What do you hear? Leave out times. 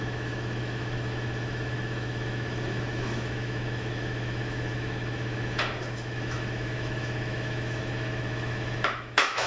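A hammer striking metal on an automatic transmission being torn down to drive a part loose.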